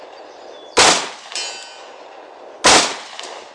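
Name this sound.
pistol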